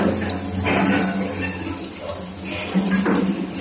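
Ghavne batter sizzling in oil on a hot nonstick tawa: a steady frying hiss with a few brief louder swells.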